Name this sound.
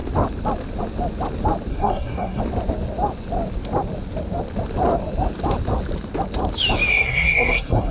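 panting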